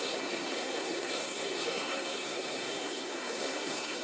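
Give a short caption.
Stationary disc sander running steadily with a faint high whine as the tapered end of a new wooden chair rail is shaped against the sanding disc.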